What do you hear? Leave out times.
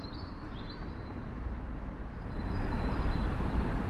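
Outdoor ambience.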